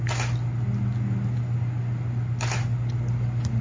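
Camera shutter firing twice, about two and a half seconds apart, each a short sharp click.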